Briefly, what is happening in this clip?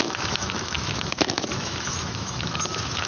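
Bicycle in motion: steady tyre and road noise with many irregular rattling clicks from the bike and the camera's mesh holder.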